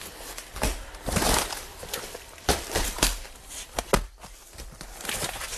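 Plastic-wrapped packs of bed sheets being lifted out of a large cardboard box and set down: a string of irregular thumps and knocks with the rustle of plastic wrap and cardboard.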